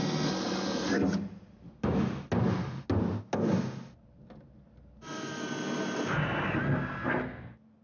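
Electric drill boring through the truck bed floor for about two seconds, with a steady motor whine. Then come four sharp hammer strikes on a centre punch, about half a second apart. The drill then runs again for about two seconds.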